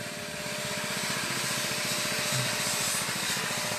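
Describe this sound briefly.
Small petrol engine of a fish-feed pellet machine running steadily at speed.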